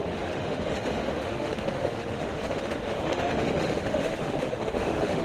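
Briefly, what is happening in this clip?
Steady wind rush on the microphone and road noise from a moving motorcycle.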